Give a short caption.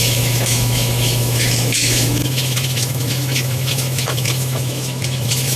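Soft grass broom swishing across a tiled floor, with scattered clicks and knocks from a long-handled plastic dustpan on the tiles.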